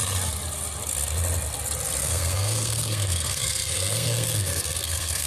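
An engine running loud and low, revving up and back down in three swells.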